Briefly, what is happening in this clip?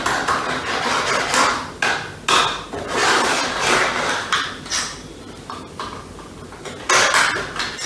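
Small electric motor of a Scalextric Mini Cooper slot car whirring in short bursts as the controller trigger is pressed, broken by sharp plastic clicks of the cars being set into the track slot.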